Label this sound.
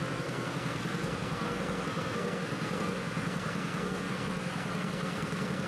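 motorcycle engine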